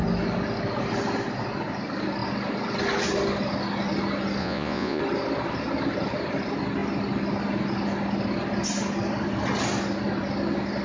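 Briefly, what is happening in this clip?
Fence mesh bending machine running with a steady hum while it bends a welded wire fence panel, with about seven sharp metallic clanks and clicks scattered through.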